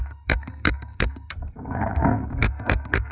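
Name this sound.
paintball marker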